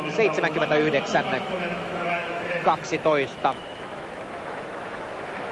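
A man's voice talking over the steady background noise of a stadium crowd. The talk stops about three and a half seconds in, leaving only the crowd noise.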